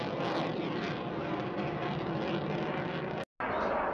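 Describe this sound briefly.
F-16 fighter jet flying overhead.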